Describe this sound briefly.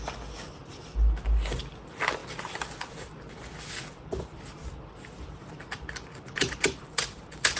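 A kraft-paper mailer being cut open with a knife and unwrapped by hand: scattered taps and clicks with paper rustling, tearing and crinkling.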